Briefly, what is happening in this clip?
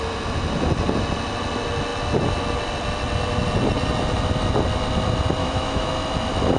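A radio-controlled car's motor and drivetrain running, heard from a camera mounted on the car, with a few steady tones that drift slightly over the rumble of its tyres on a rough path.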